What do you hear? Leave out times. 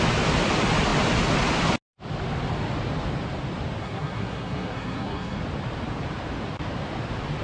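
A loud, steady rushing noise with no distinct events.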